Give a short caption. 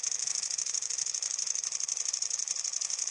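Small homemade solenoid engine running, its magnet plunger pulled into the coil by a two-transistor blinker circuit on a 1.5-volt AA cell and turning a cardboard flywheel, with a fast, even clicking.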